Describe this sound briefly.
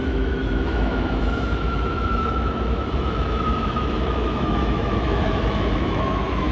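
New York City subway train pulling into the station, its rumble growing louder.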